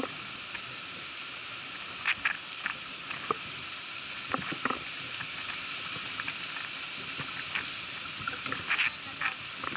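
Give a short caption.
Kayak being paddled through floodwater.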